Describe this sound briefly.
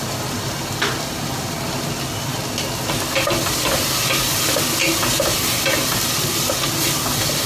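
Onions sautéing in oil in a stainless steel pot, a steady sizzle.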